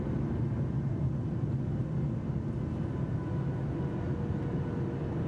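Jet airliner cabin noise heard from a window seat over the engine as the plane rolls along the runway: a steady, deep rumble with a few faint, steady tones above it.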